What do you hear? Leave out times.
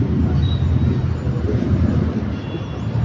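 Steady low rumble of road traffic.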